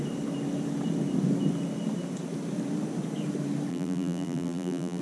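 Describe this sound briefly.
Electric trolling motor running steadily at slow trolling speed: a low, even hum. A faint high chirping comes and goes over it.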